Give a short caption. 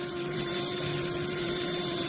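Electric drill running at a steady pitch as it drills the head off a mushroom rivet in a caravan's metal cladding, one continuous run without a break.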